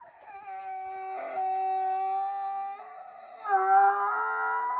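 Donkey braying in long, drawn-out pitched calls, the second one louder, ending in a harsh, breathy rasp.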